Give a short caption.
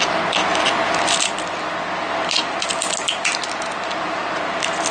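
Kitchen scissors snipping through the shells of mantis shrimp: irregular sharp snips and crunches, several in quick clusters, over a faint steady hum.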